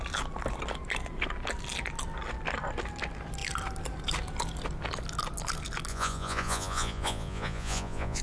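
Close-miked biting and chewing of a toasted grilled cheese sandwich, the crisp crust crunching in quick, irregular crackles.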